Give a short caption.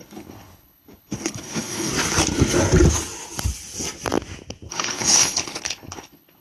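Plastic bags of kit parts crinkling and rustling as they are handled and lifted out of a cardboard box, in irregular bursts separated by short quiet gaps.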